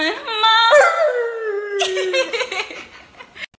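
Husky howling in long, drawn-out notes that step up and down in pitch, then about a second in a loud howl that slides slowly downward.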